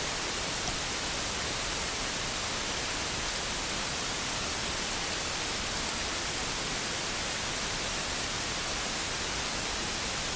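Steady, even hiss of a microphone's noise floor, with no other distinct sound.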